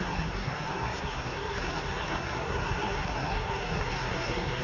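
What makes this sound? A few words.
exhaust leak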